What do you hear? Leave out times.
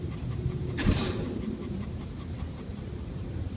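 Central Asian Shepherd dog panting steadily, winded after fighting and killing a ram.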